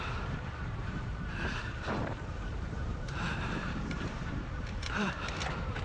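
Wind buffeting the microphone of a camera on a moving e-bike, a heavy steady rumble, with tyre noise on the dirt trail and a few sharp rattles from bumps about four and a half seconds in.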